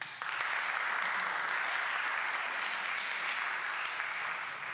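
Audience applauding, starting just after the beginning and dying away near the end.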